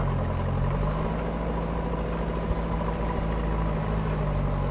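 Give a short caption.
JCB backhoe loader's diesel engine running at idle.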